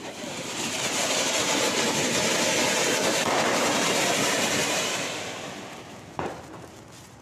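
Ground fountain firework spraying sparks with a rushing hiss that swells over a few seconds and then fades. A sharp crack sounds at the loudest point, and a second, smaller pop comes about three seconds later.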